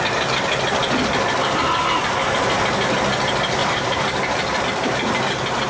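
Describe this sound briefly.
Diesel engine sound of a Ruston 48DS shunter running steadily as it hauls a van, with a momentary dip in level late on.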